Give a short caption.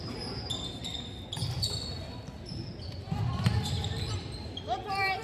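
A basketball bouncing repeatedly on a hardwood gym floor during play, heard in the echo of a large gym, with voices of players and spectators throughout.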